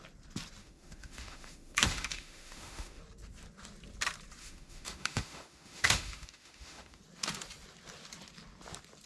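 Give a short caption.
Dry dead branches knocking and cracking as sticks are dropped onto a pile.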